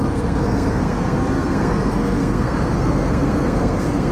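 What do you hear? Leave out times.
Steady cabin rumble inside an Airbus A321neo airliner on descent: even engine and airflow noise with no distinct events.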